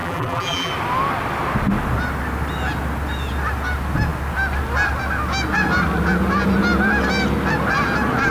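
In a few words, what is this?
goose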